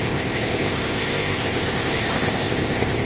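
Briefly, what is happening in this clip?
Log band saw mill running steadily with the steady drone of its drive, while a log is pushed through the blade.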